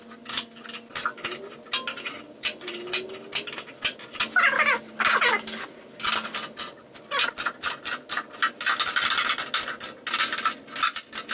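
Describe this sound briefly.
Clinks, taps and clatter of metal hand tools and saw parts as a cast-iron table saw is reassembled.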